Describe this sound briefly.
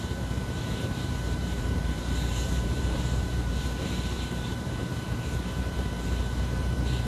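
Steady low mechanical hum with a few faint high steady tones running through it. Faint brief rustles come from hands working styling milk through wet curly hair.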